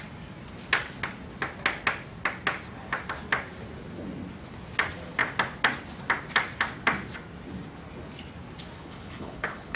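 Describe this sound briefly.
Chalk writing on a blackboard: quick clusters of sharp taps and clicks as each word and symbol is written, with short pauses between the clusters.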